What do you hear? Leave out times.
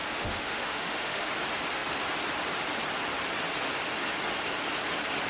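Heavy rain and wind outside an open door at night: a steady, loud hiss.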